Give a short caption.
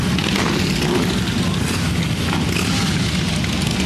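Harley-Davidson V-twin motorcycles riding past one after another, their engines running loud and steady without a break.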